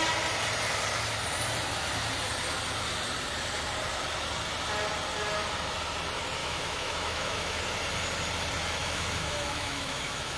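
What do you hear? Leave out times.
Tow trucks passing in procession: heavy diesel engines running, with horns sounding.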